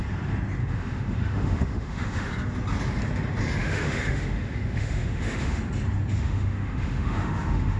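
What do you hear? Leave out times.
Double-stack intermodal freight train rolling slowly past, its wheels on the rails making a steady low rumble.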